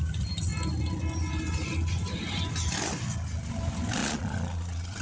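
Cruiser motorcycle engines rumbling steadily as a column of motorcycles rides along, with two brief rushes of noise about three and four seconds in.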